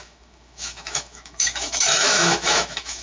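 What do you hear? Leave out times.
Metal rods clinking and sliding out of a cardboard tube, with scattered knocks and clicks as the parts are handled on a table.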